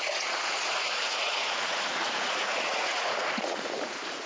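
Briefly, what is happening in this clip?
Steady outdoor hiss of wind and lagoon water.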